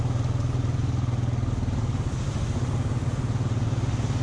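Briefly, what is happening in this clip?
ATV engine running steadily at an even, low pitch as the quad rides through mud and standing water, with water and mud splashing swelling in and out at times.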